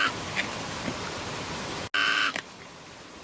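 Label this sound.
camera shutter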